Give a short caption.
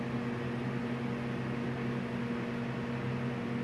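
Steady low mechanical hum over a light hiss, unchanging, like a fan or small motor running; the freely spinning brass sprinkler adds no distinct sound of its own.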